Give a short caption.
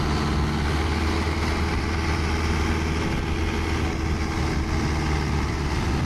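Diesel engines running steadily under load: a Mahindra Arjun Novo 655 DI 4WD tractor stuck deep in mud, with a Yanmar tracked combine harvester towing it out.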